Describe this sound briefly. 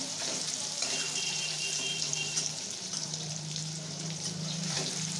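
Paneer cubes frying in oil in a kadai: a steady sizzle.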